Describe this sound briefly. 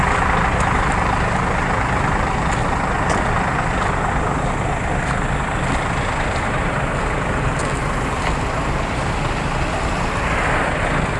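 Heavy truck's diesel engine running, a steady rumble that gradually fades.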